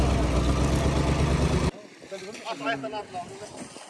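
Engine of an old water-tanker truck running close by, loud with a deep rumble, cutting off suddenly about two seconds in; quieter outdoor talking follows.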